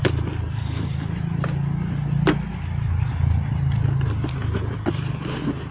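Several sheep crunching and chewing pieces of dry feed off the grass, with scattered crisp clicks, over a low steady rumble.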